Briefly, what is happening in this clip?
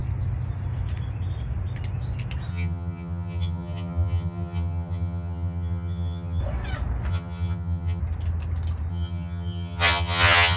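Small birds chirping and calling on and off over a low steady rumble.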